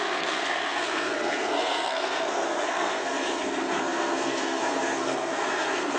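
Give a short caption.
Police helicopter flying low overhead: loud, steady rotor and engine noise.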